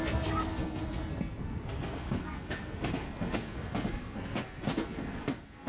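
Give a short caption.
Vintage railway carriages of a museum steam train rolling along the track.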